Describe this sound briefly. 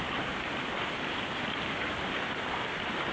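Drift ice and slush on a frozen-over river: a steady crackling hiss made of many small ticks, with a low rumble underneath.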